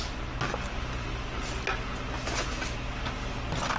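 Light handling of a blister-carded toy car: a couple of sharp plastic clicks and a few faint crinkles, over a low steady hum.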